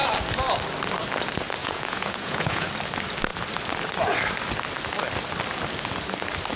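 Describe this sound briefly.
Rain falling, with many sharp drop clicks close to the microphone over a steady hiss.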